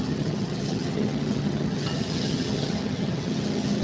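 Steady low hum and rushing noise of kitchen equipment running, unchanging throughout.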